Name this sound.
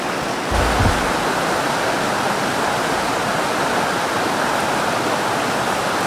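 stream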